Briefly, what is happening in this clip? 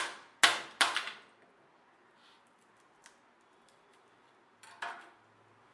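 Kitchen knife blade knocking on the charred hard shell of a fire-roasted coconut, cracking the burnt shell away, in quick clusters of sharp knocks with short pauses between. Broken shell pieces clatter onto a steel plate.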